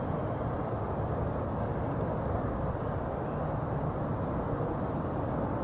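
Steady, low rumbling outdoor background noise, with a faint, rapid high ticking over it.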